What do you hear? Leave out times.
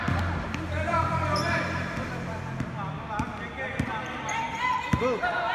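A basketball bouncing on a court during a youth game, amid overlapping children's and spectators' voices and shouts.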